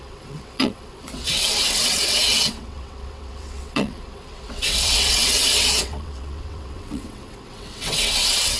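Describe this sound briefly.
Metal hand plane shaving the beech edge of a cupboard door, putting a small leading-edge bevel on it.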